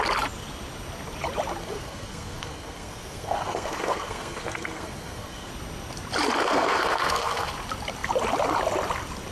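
Kayak paddle strokes splashing and dripping in slow river water, four strokes a couple of seconds apart, the loudest a bit past the middle.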